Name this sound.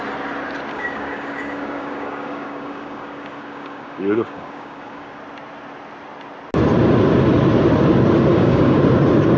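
car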